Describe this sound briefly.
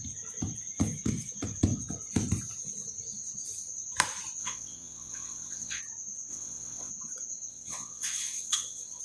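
Hands pressing and patting a ball of pizza dough flat on a floured wooden board, giving scattered soft thumps and knocks.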